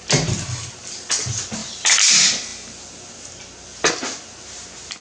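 A bar clamp being loosened and taken off a 2x6 board: a few separate knocks of metal and wood, with a brief scraping rustle about two seconds in.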